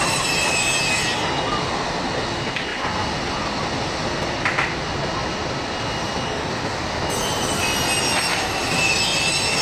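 Jet airliner engines: a steady roar with several high whining tones that slide downward. The whine fades about one and a half seconds in and comes back strongly about seven and a half seconds in, with a few sharp clicks in between.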